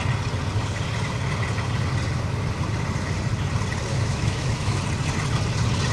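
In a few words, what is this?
locomotive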